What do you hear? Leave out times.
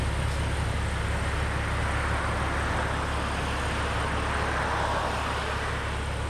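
Car-transporter truck's engine idling: a steady low drone, with a few short sharp clicks.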